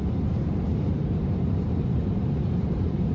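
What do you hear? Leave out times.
Boeing 787-9 cabin noise during the landing roll: a steady, loud low rumble from the wheels and engines that gradually eases as the aircraft slows.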